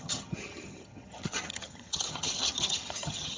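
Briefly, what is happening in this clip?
Kittens playing on a wooden floor: an irregular patter of small taps, knocks and scuffs from paws and toy balls, with some rustling.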